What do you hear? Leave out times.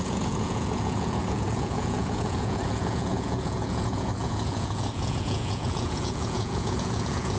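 Loud open-exhaust drag-race engines running at low speed as the cars roll past.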